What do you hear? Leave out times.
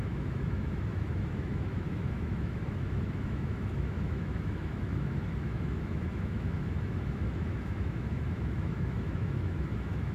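Cabin noise of a Boeing 777-300ER in flight: a constant low rushing of airflow and engines, even throughout.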